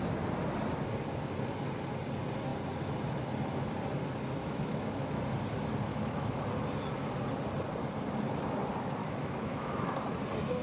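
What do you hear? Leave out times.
A steady drone of idling engines and machinery.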